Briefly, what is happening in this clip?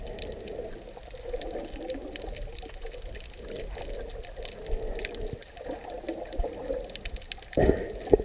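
Muffled underwater water noise heard through an action camera's waterproof housing.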